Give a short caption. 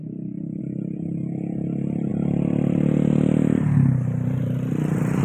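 A motorcycle's engine passing close by.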